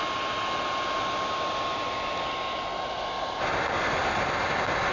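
Handheld Revlon hair dryer blowing steadily onto old paint protection film to soften its adhesive for peeling. A thin steady whine runs through the rush of air, and it gets louder about three and a half seconds in.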